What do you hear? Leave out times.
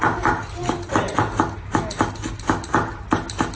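Cleaver mincing garlic on a wooden cutting board.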